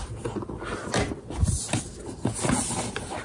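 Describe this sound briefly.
Cardboard packaging being handled: fingers rubbing and scraping on the cardboard box, with scattered sharp clicks and knocks.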